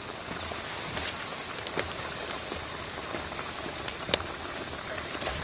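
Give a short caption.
Open wood fire crackling under a pan of gopchang jeongol (spicy beef-tripe stew) boiling with ramen noodles in it: a steady sizzling hiss dotted with sharp pops.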